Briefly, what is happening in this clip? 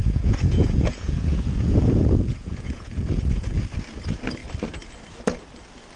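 Mountain bike riding fast down a rocky trail: tyres rolling over rock and dirt and the bike rattling and knocking over bumps, with wind rumbling on the microphone.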